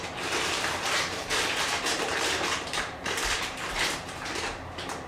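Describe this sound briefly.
Plastic packaging bags crinkling and rustling as parts and cables are handled and lifted out of a foam packing tray, with a few sharper clicks and knocks.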